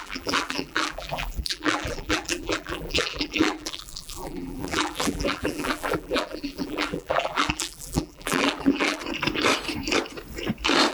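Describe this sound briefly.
Close-miked ASMR eating: chewing spicy stir-fried webfoot octopus with bean sprouts and rice, with a steady run of wet crunches, smacks and mouth sounds, and the odd click of wooden chopsticks against the pan.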